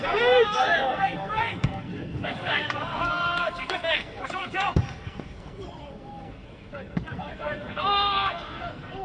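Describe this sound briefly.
Football players shouting calls to each other on the pitch, in several short bursts of raised voices, with a few sharp knocks.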